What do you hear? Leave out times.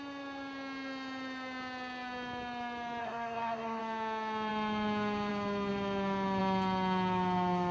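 Fire engine siren winding down in one long, slow fall in pitch, growing louder as the truck approaches.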